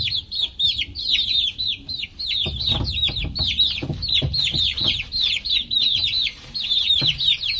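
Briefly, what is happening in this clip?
A brood of chicks peeping nonstop, many short, high, downward-sliding peeps overlapping one another, over a low rumble.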